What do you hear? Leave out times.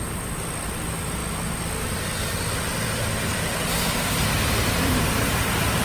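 Vehicles passing at a railroad grade crossing.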